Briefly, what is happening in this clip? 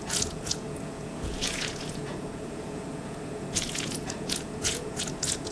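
Red silicone spatula scooping cooked rice out of a cast-iron skillet and onto a ceramic plate: a series of short scrapes.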